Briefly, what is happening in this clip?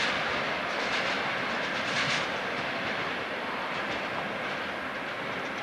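Freight train wagons rolling away over the tracks, wheels clicking over rail joints in a few short clusters. The rolling noise slowly fades as the train recedes.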